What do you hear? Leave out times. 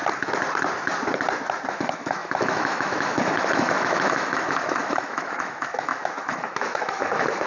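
Paintball markers firing across the field.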